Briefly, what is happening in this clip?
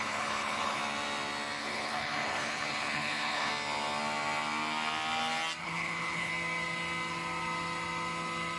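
Jointer (surface planer) running as a wide beech board is fed over its cutter block, a steady machine hum with several tones.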